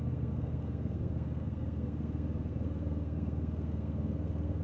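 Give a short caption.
2019 Triumph Street Scrambler's 900 cc parallel-twin exhaust running steadily at low revs under way.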